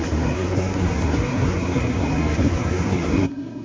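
Steady cabin noise inside a Boeing 777 on the ground: a low rumble with a steady engine hum. Near the end it drops suddenly to a much quieter hum.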